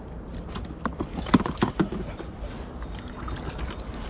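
Float tube and fishing tackle on the water during a fight with a fish: a run of irregular knocks and clicks about a second in, over a steady low rumble.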